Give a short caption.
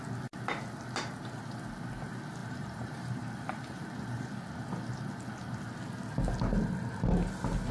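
A pot of soup cooking on the stove with a faint steady hiss.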